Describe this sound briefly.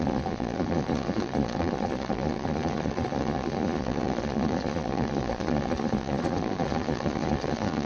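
Heavy rain drumming steadily on a car's roof and windows, heard from inside the car.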